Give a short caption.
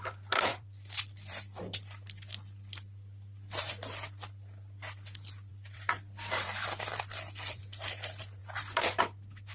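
Handling noise: rubber-coated gloves rubbing and rustling on a plastic wireless-earbud charging case.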